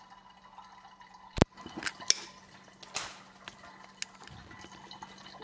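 Water dripping into the glass pitcher of a SANS countertop reverse-osmosis water purifier once its pump has stopped drawing water through. There are a handful of separate drips, the loudest a sharp one just before one and a half seconds in.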